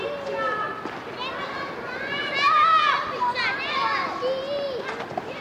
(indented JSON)
{
  "title": "Bihać, Bosnia and Herzegovina - Bihać streets",
  "date": "1996-09-17 19:00:00",
  "description": "September 1996 - Bosnia after war. Recorded on a compact cassette and a big tape recorder !\nBihać was hardly destroyed by war because of conflict (1995, july 23). Now every children play loudly in streets.",
  "latitude": "44.81",
  "longitude": "15.87",
  "altitude": "229",
  "timezone": "Europe/Sarajevo"
}